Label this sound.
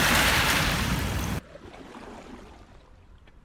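wind and water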